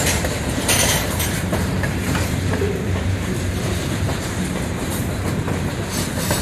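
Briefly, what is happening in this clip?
Freight train tank cars and covered hopper cars rolling past close by: a steady rumble of wheels on rail with a running clickety-clack of wheels over the rail joints.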